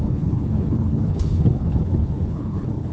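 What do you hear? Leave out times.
Road and tyre noise heard inside the cabin of a moving Nissan Leaf 40 kWh electric car.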